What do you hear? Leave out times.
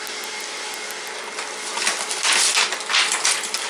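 Someone rummaging by hand through a clutter of hard objects, searching for a test cable.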